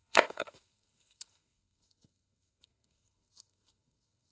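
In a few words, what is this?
disc handling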